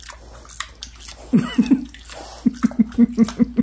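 Potbelly pig chewing a mouthful of sticky peanut butter, with wet mouth smacks. A few loud smacks come about halfway in, then a quick regular run of them at about five a second.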